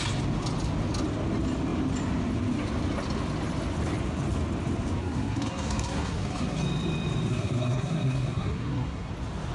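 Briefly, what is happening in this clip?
Luas light-rail tram running past on street track: a steady low rumble from the running gear with a few sharp clicks.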